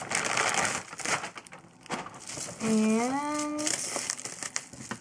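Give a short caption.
Silver foil mailer bag and bubble wrap crinkling and rustling as a box is pulled out of the bag and handled, in irregular crackly bursts.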